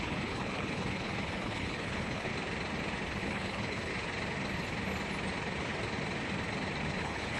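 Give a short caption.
Diesel engines of Marcopolo coach buses running at low speed as they manoeuvre in a terminal yard, a steady, even engine sound.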